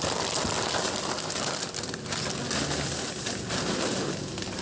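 Plastic packaging rustling and crinkling close to the microphone, with a dull knock just under half a second in.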